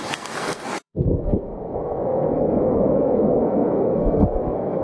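Whitewater rapids rushing for about a second, then a cut to the churning water heard from under the surface: a muffled, low rush with the hiss gone, broken by a few dull knocks.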